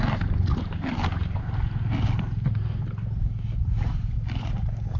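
Horses close to the microphone eating fruit, with irregular crunching over a dense low rumble.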